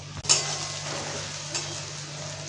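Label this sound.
frying onions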